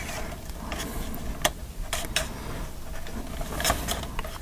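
Hard plastic model-kit parts being handled and fitted together by hand: a few faint, sharp clicks and light rubbing, scattered irregularly.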